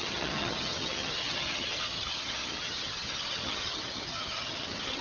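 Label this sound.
water hose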